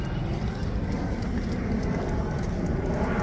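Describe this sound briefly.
Jet airliner flying overhead.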